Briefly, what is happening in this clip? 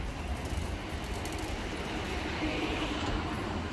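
Road traffic on a busy city street: a steady rumble of passing cars, buses and motorbikes.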